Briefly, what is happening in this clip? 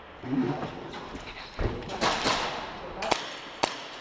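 Quick footsteps and gear rustling from an airsoft player on the move, with several sharp clicks and knocks at uneven intervals.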